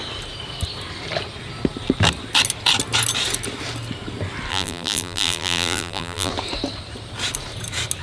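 Crisp raw green mango being sliced against an upright fixed blade (a Bengali bonti): clusters of sharp cutting crunches and clicks, with glass-and-shell bangles clinking on the wrists.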